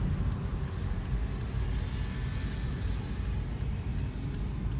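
Steady low rumble of engine and tyre noise inside a moving vehicle's cabin, with a couple of faint clicks near the end.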